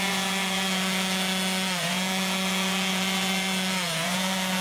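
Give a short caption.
Stihl two-stroke chainsaw at high revs, cutting into a wooden carving. Its engine note drops sharply and climbs back up several times, as the throttle is eased and opened again or the saw is loaded in the cut.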